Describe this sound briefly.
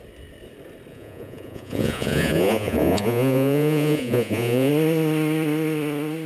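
2006 Kawasaki KX250's single-cylinder two-stroke engine revving hard through the gears as the dirt bike is ridden around the track, the pitch climbing and dropping with each gear change.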